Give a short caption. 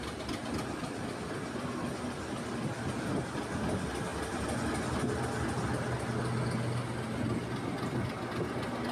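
A passing train of rail tank wagons knocking and clanking over the track.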